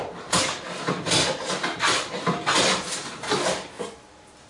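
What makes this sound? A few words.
hand plane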